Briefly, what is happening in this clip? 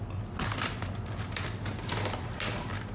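Cardboard shipping box being opened and rummaged through by hand: irregular rustling, scraping and sharp clicks of cardboard flaps and packing, over a steady low hum.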